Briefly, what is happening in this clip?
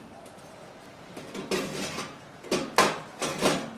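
Sticks of wood being pushed through the side feed opening of a thin-walled stainless-steel gasifier stick stove, knocking and scraping against the metal in a run of irregular clatters.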